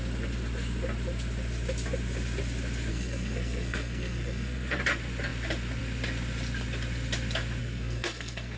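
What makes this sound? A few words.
excavator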